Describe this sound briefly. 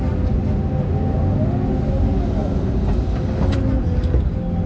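Volvo 220E excavator running steadily under work, its engine rumble overlaid by a steady hydraulic whine and frequent sharp metallic clanks.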